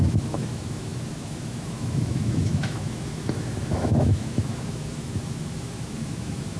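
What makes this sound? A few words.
thumps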